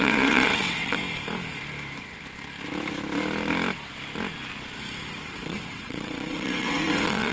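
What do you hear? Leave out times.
Dirt bike engines on a trail ride.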